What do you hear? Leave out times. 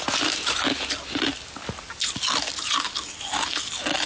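Hard icicles being bitten and chewed: many sharp crunches of ice.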